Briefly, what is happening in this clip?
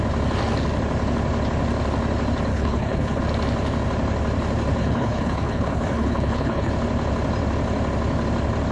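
Caterpillar C13 diesel engine of a NABI 40-foot transit bus idling steadily, heard from inside the bus near the rear, with a few faint clicks.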